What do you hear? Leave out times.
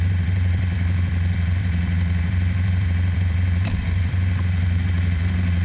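Suzuki GSX-R600 sportbike's inline-four engine held at steady revs while the bike waits for the race start.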